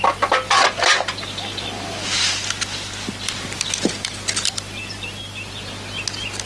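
Scattered small clicks and taps of fingers handling wires and parts inside a microwave oven's control circuitry, with a brief scrape about two seconds in, over a faint low hum.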